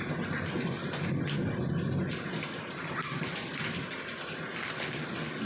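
Water running and splashing in the rain, with a few sharp small knocks; it is louder in the first half.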